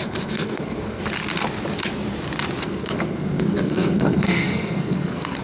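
Photo prints burning, with irregular crackles and sharp pops.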